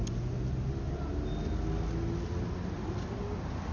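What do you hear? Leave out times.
Road traffic noise: a steady low rumble, with faint voices.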